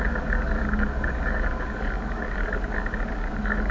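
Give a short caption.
Bus driving at speed, heard from the driver's cab: a steady drone of engine and tyre noise with a deep rumble underneath.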